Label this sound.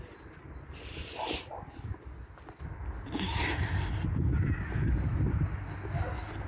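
wind, crow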